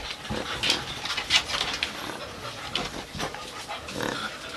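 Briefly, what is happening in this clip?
Shar-Pei puppies panting while they play-wrestle and mouth each other's faces, with many short clicking and smacking mouth noises and a few brief whines.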